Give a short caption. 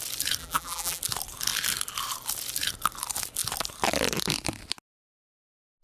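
Edited-in mukbang eating sounds: crisp crunching bites and chewing in several separate passages, each cut off abruptly by moments of dead silence.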